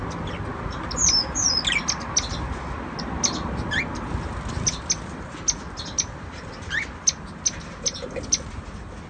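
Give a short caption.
Small aviary birds chirping: scattered short high chirps and ticks.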